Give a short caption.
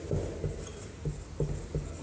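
Dry-erase marker writing on a whiteboard: a string of light, irregular taps and short strokes of the marker tip as a word is written out.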